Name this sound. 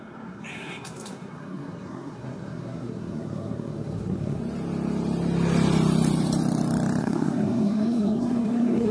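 vehicle engine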